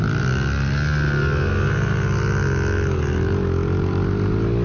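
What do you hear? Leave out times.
Small four-stroke single-cylinder Honda minibike engine being ridden hard on a dirt track, its pitch rising and falling again and again as the throttle is opened and closed through the turns.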